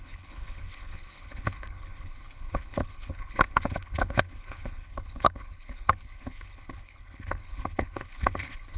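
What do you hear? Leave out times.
Mountain bike rattling down a dirt forest trail: irregular clicks and knocks from the bike jolting over bumps, over a steady low wind rumble on the camera's microphone.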